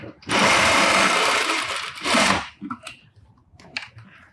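Industrial straight-stitch sewing machine running at speed, stitching a pocket-bag seam through cotton fabric: one fast run of about two seconds, then a short second burst, followed by a few faint clicks.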